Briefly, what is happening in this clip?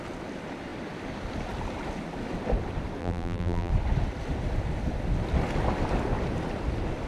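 Wind gusting on the microphone over the steady wash of sea waves.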